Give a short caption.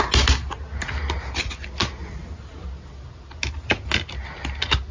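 A plastic DVD case and its discs being handled, giving a string of sharp plastic clicks and taps.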